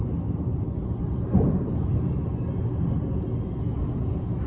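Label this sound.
handball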